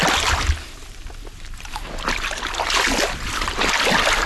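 Shallow lake water sloshing and splashing in about four swishes as a northern pike is released by hand into the shallows, over a low wind rumble on the microphone.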